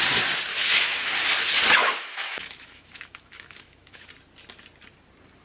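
Aluminum foil being drawn from its box and crumpled around a pie tin: loud crinkling for about two seconds, then only faint rustles and ticks.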